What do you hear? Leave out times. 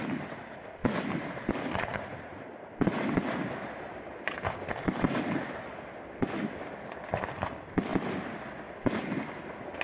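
Fireworks display.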